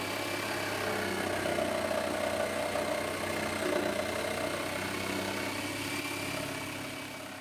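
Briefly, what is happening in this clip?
Corded electric jigsaw cutting through plywood.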